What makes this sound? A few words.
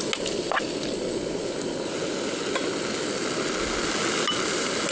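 frying food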